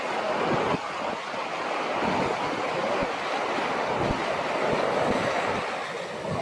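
Mountain stream rushing steadily down from the peaks by a waterfall. Low bumps of wind on the microphone come and go through it.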